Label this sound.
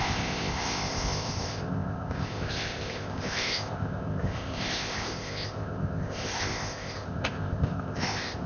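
dog brush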